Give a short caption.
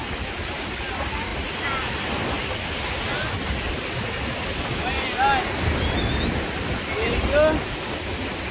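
Crowded beach ambience: small waves washing in at the water's edge and wind on the microphone under the mixed chatter of many beachgoers.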